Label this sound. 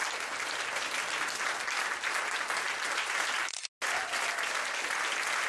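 applause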